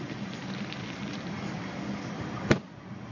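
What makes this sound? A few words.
fireworks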